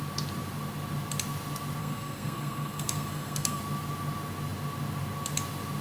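About half a dozen sharp clicks from a computer mouse and keyboard, several of them in quick pairs, spaced irregularly over a steady low electrical hum with a faint high whine.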